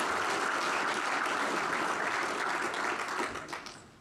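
Audience applauding, many hands clapping, dying away near the end.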